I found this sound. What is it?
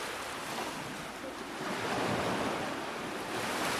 Soundscapes > Nature
Sea. Surf. Waves
Recorded that sound by myself with Recorder H1 Essential
Waves, Surf, Sea